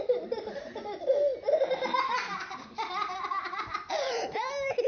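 Young children laughing, high-pitched.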